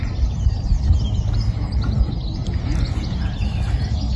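Small birds chirping and singing over a steady low rumble, with two soft low thumps about a second in.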